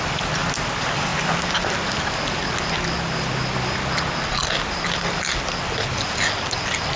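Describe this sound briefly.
Crisp cracking and crunching of deep-fried scorpions being snapped apart by hand and chewed.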